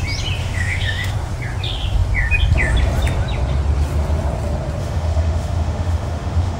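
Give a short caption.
Outdoor ambience.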